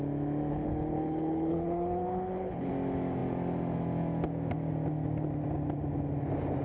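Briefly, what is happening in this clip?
Motorcycle engine running at a steady speed.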